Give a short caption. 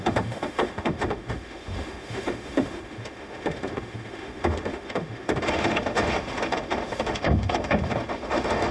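Irregular light knocks and rustling handling noise.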